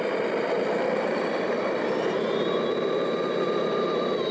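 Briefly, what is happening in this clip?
RC scale model trucks' engine sound modules playing simulated heavy diesel engines. Several engine notes overlap and waver in pitch as the trucks drive.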